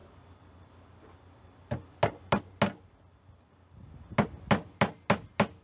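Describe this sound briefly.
Hammer driving a finishing nail into a treated pine board: four blows, a short pause.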